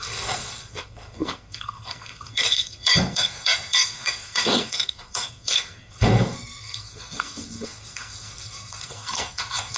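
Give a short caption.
Chewing a mouthful of jjajang noodles and shredded green onion, with metal chopsticks clicking and scraping against a ceramic dish.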